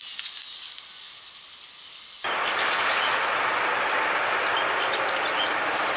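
A few light clicks and a faint swish from a lure cast with a spinning rod. About two and a half seconds in, this gives way to a faint, steady outdoor hiss.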